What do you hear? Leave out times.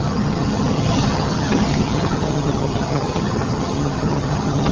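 Steady low rumble of a motor vehicle running nearby, with a faint hum and a few light clicks.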